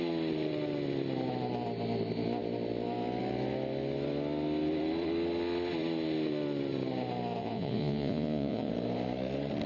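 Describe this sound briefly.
A DHZ Outlaw 160cc mini motard's single-cylinder four-stroke engine at racing pace.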